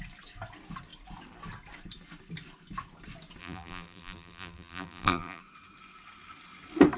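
Water dripping and trickling at the water line fitting at the bottom of an RV water heater as it is worked loose. There is a knock about five seconds in and a few sharp clicks near the end.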